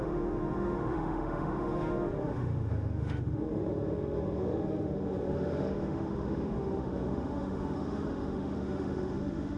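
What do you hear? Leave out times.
Side-by-side UTV engine running steadily while driving a dirt trail, its pitch wavering up and down with the throttle.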